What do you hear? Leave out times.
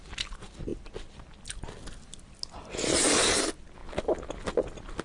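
Close-miked slurping of thin somyeon noodles from cold raw-fish soup (mulhoe).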